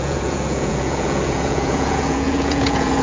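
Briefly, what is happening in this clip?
Boat motor running steadily at low speed, a constant hum.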